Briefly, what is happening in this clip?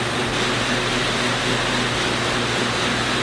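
Assault AirBike fan bike's fan whooshing steadily as it is pedalled and pushed hard.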